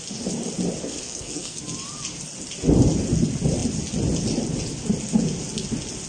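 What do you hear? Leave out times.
Steady rain falling.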